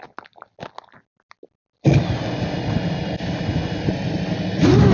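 A few faint handling clicks, then about two seconds in the DJI FPV drone's motors and propellers start with a low hum and hiss. Near five seconds in they get much louder as the throttle goes up: a steady propeller whine whose pitch rises briefly and then holds.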